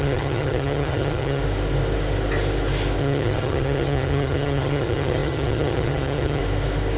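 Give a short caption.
Ship's engine-room machinery running with a loud, steady drone: a deep hum and several constant held tones, unchanging throughout.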